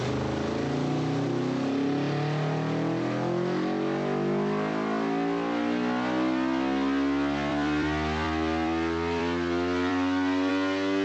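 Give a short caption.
Kawasaki Ninja 400 parallel-twin engine on a motorcycle dyno making a full-throttle pull.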